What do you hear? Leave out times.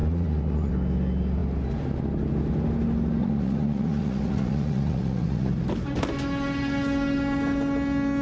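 Steady engine and road drone of a car driving at highway speed, heard from inside the cabin.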